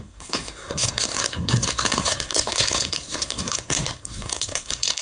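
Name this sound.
card pack wrapper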